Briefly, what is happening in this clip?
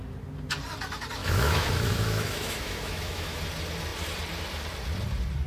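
Several supercar engines in turn.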